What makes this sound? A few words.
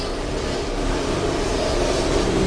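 motor vehicle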